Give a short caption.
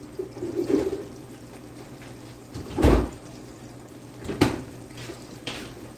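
Low steady sizzle of fries frying in hot oil, with scattered clinks and knocks of dishes and utensils.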